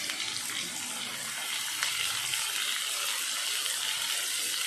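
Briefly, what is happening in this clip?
Sliced onions and green chillies frying in hot oil in a non-stick pan, a steady sizzling hiss, with a few light knocks of a wooden spoon stirring them.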